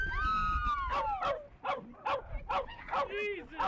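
A person's long scream falling in pitch, then a French bulldog barking over and over in short, quick barks.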